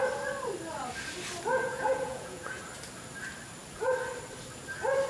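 A dog barking in short calls, about six of them, some in quick pairs.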